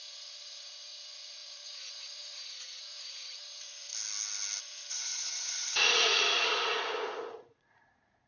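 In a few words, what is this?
grinder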